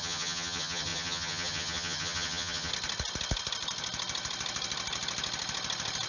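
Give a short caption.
Homemade oval compressed-air engine running fast on two of its three cylinders, fed from an air compressor: a loud, rapid, steady pulsing of air exhausting from the cylinders as the flywheel spins.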